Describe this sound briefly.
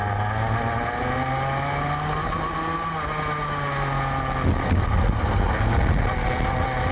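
Rotax Mini Max two-stroke kart engine heard onboard at racing speed.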